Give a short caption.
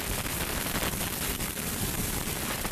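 Wind rushing over the microphone of a sport motorcycle at highway speed, with the engine running at a steady drone underneath.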